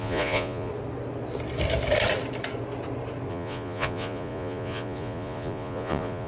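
Scattered sharp clicks and light rattles of small metal parts being handled at a mower's drive axle and pinion gear, loudest in a short cluster a little over one and a half seconds in, over a steady low hum.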